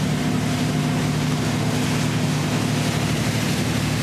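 Passenger river boat's engine running steadily under way: a constant low hum with an even rush of water and wind noise over it, heard from on board.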